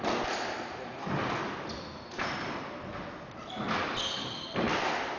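Squash rally: the ball is struck by rackets and smacks off the court walls about once a second, each hit ringing in the enclosed court. Sneakers squeak briefly on the wooden floor a couple of times.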